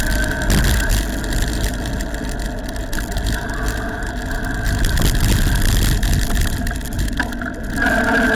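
Wind buffeting a bike-mounted camera at road speed, with the steady whine of the bicycle's electric power-assist motor. The whine fades through the middle and comes back strongly near the end.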